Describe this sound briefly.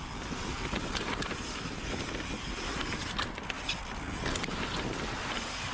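Mountain bike riding down a rough dirt trail: wind buffeting the microphone over the tyres rolling on dirt and rock, with scattered clicks and rattles from the bike.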